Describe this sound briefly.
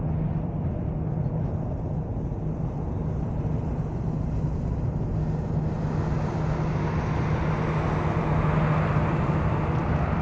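Jet airliner engines running at taxi power: a steady rumble with a constant low hum.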